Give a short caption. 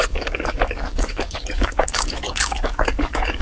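Close-miked chewing and wet mouth clicks of a person eating sticky millet zongzi.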